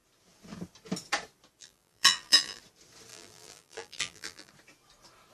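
Tableware clatter: two sharp clinks a little over one and a half seconds in, then lighter clicks and rattles of utensils and dishes.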